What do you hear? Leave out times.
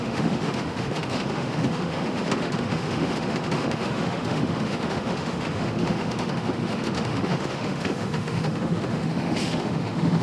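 Steady rain heard from inside a car.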